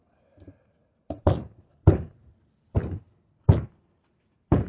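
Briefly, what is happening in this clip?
About seven heavy, sharp strikes on the broken outer joint of a Toyota T100 front axle shaft, knocking it apart. Its bearing cup has blown apart inside.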